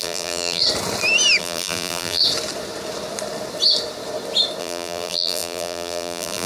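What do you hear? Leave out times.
Small birds calling around a feeder.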